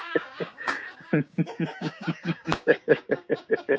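A person laughing: a long run of quick ha-ha pulses, about five a second.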